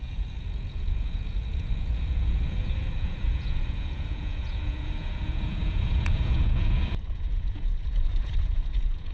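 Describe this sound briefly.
Mountain bike riding: wind buffeting the chest-mounted action camera's microphone as a steady low rumble, with the bike rattling and clicking over a rough dirt track.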